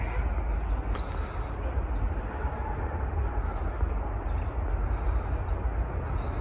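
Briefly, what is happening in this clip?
Outdoor bird sounds: small birds chirping many times and crows cawing a few times, over a steady low rumble.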